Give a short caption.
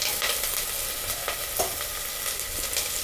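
Diced carrots, sliced onions and green chillies sizzling in hot oil in a stainless steel pot, a steady hiss with scattered sharp ticks.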